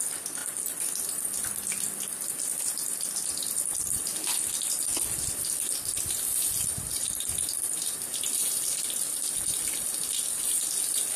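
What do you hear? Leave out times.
Fennel and mustard seeds sizzling in hot oil in an aluminium pot: a steady hiss with a few scattered small pops. This is the tempering stage, with the mustard seeds heating toward spluttering.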